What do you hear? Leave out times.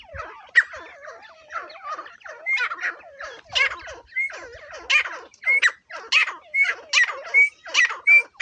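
Grey francolins (teetar) calling.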